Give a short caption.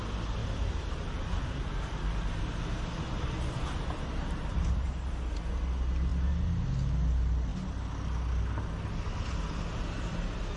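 Town street traffic.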